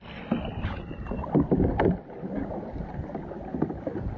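Kayak paddling on calm water: paddle blades dipping and splashing at an irregular pace, with a few sharper splashes about one and a half seconds in.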